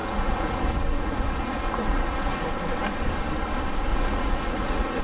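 Honey bees buzzing around an opened Langstroth hive. A short high chirp repeats a little more than once a second over the buzz.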